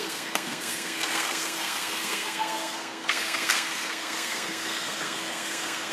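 Ice hockey rink sounds: skate blades scraping and carving on the ice and sticks on the puck, over a steady hum. A louder, longer scrape comes about three and a half seconds in.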